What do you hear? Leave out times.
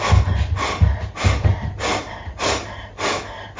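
A woman doing breath of fire.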